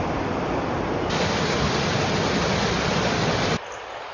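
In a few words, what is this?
rushing water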